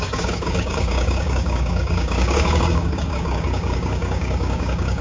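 A crane's engine running steadily, a low drone that swells slightly about two and a half seconds in, as its cables pull on an engine-room hatch that is frozen in place.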